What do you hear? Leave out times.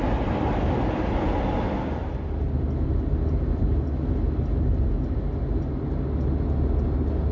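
Steady low engine drone.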